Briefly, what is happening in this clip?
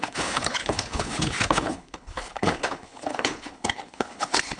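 Cardboard packaging being handled and pulled about: the box's card insert and inner pieces rustling and scraping.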